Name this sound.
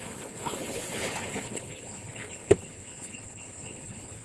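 insects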